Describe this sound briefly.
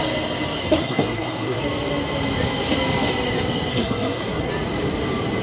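Washington Metro train of CAF 5000-series and Breda 4000-series railcars pulling into the station and rolling past: a steady wheel-on-rail rumble with a high whine held throughout and a few sharp clacks over the rails, growing slightly louder as the cars go by.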